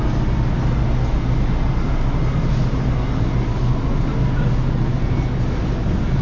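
Steady low mechanical drone with a hum held at a few low pitches, unchanging throughout.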